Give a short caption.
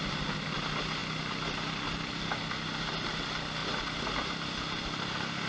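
Side-by-side utility vehicle engine running at a steady speed, a constant hum over a hiss of wind and ground noise.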